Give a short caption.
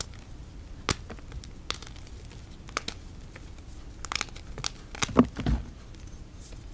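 Dried gym chalk hearts (Ader chalk) being crushed and crumbled: a steady run of sharp dry crackles.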